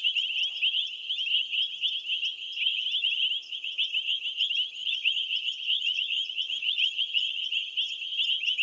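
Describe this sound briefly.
Steady night chorus of calling insects and frogs at a waterhole: a dense, shrill trilling throughout.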